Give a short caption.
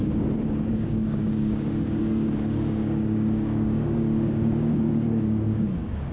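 Jet ski engine running at speed over the water, a steady drone.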